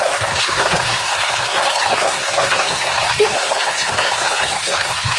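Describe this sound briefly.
Garden fountain spray falling back into the pool: a steady splashing patter of water on water.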